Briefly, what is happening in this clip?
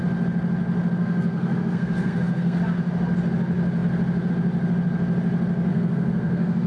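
Diesel multiple unit's underfloor engine running steadily, a constant low drone with a thin steady high whine above it.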